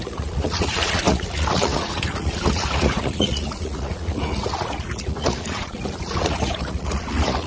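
Wind buffeting the microphone, a steady low rumble with uneven gusts, over water splashing against a kayak.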